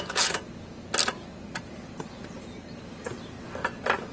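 Socket ratchet wrench clicking as a bolt is turned down: two quick clicks at the start, another about a second in, then a few faint scattered ticks.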